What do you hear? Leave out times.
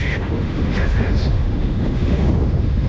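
Steady wind buffeting the microphone in a loud low rumble, with choppy water lapping and splashing against a kayak hull.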